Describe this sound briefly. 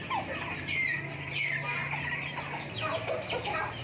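Domestic chickens clucking and chicks cheeping in short, scattered calls, some falling in pitch, with a low steady hum underneath.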